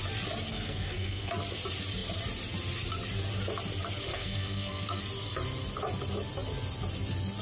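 Chopped onion, garlic and ginger sautéing in hot oil in a metal pressure cooker pot: a steady sizzle, with a wooden spatula stirring and scattered light taps and scrapes against the pot's side.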